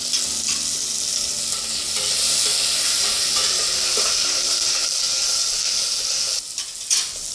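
Shallots and drumstick pieces frying in oil in a steel pot, a steady sizzle with a spoon stirring through them. The sizzle drops off about six and a half seconds in, followed by one sharp clink of the spoon on the pot.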